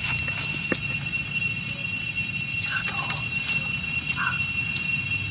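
Steady high-pitched drone of insects from the forest at dusk, over a faint low hum. Two brief squeaks from the young macaques come around the middle.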